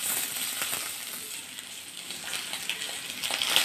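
Parshe fish and mustard oil sizzling in a metal kadai as the fried fish are lifted out, with light scrapes of a metal spatula against the pan.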